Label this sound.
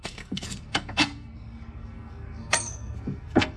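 power tool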